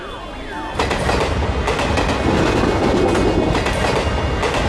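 A train running fast over the rails, its wheels clattering over the rail joints, crossing a steel truss bridge. It comes in suddenly and loud about a second in, after a few faint falling chirps.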